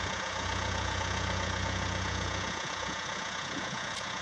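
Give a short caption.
Terex 970B backhoe's Perkins four-cylinder diesel engine idling steadily, with a few short sharp clanks here and there.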